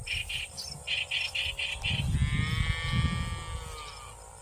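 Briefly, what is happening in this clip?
Insects trilling steadily, with repeated short bird chirps.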